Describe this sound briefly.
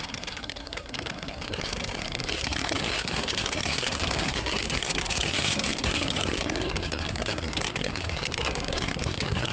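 A BMW F800GS parallel-twin motorcycle being ridden, with wind rushing over the microphone. The noise grows steadily louder and is strongest in the later part.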